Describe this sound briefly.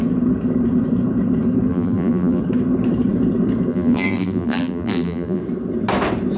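Clinks and knocks from a coffee canister being opened and handled, and a spoon scooping coffee into a ceramic mug and tapping against it, in scattered bunches. Underneath is a steady low rumble from a glass electric kettle heating water.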